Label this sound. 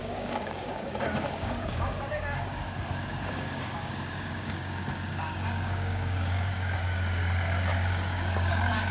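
excavator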